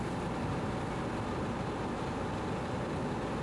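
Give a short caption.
A large engine running steadily: an even, loud rumble with a faint steady hum and no breaks.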